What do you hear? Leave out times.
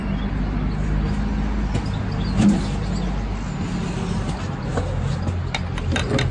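Sharp metal clicks and knocks from a hand tool and parts being handled at the wiper spindle on the Land Rover's steel bulkhead.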